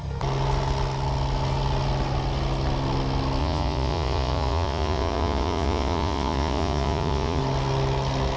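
Small single-engine propeller plane running at high power on its takeoff roll, a loud steady drone heard through the open jump door with rushing air.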